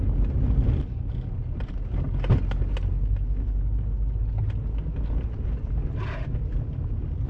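Mercedes car engine running at low revs, around 1,500 rpm on light throttle, with steady tyre and road rumble from a rough dirt track, heard inside the cabin. A few sharp knocks come through two to three seconds in.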